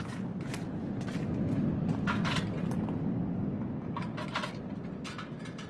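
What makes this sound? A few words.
heater handle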